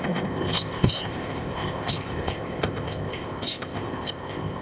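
Hydraulic metal-chip briquetting press running with a steady hum, overlaid by irregular sharp metallic clinks, one or two a second, as chips are compacted and briquettes pushed out.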